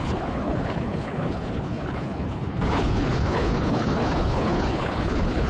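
Sea waves washing, with wind rumbling on the microphone; the noise steps up suddenly about two and a half seconds in.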